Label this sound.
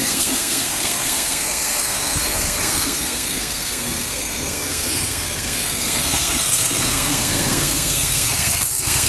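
pressure washer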